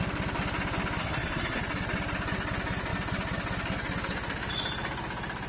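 Massey Ferguson 5245 DI tractor's turbocharged three-cylinder diesel engine running at idle through a tall vertical exhaust stack, with a steady, rapid exhaust beat. The engine is still cold.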